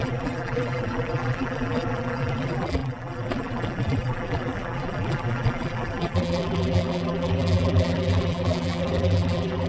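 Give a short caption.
Farm tractor engine running steadily while the tractor is driven along a road.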